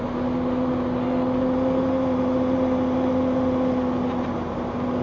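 Flight Design CTSW's Rotax 912 engine and propeller droning steadily at constant power in flight, heard in the cockpit, with a steady hum running through the noise.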